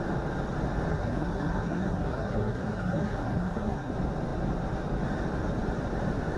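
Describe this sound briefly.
Steady drone of a semi truck cruising at highway speed, heard inside the cab: engine and tyre noise, strongest in the low end and unchanging throughout.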